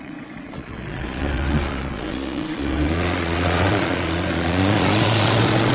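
Mitsubishi Pajero II SUV's engine revving hard under load in deep mud, climbing about a second in, dropping briefly near the three-second mark, then held at high revs. A rushing noise builds over it in the second half as the wheels spin and throw mud.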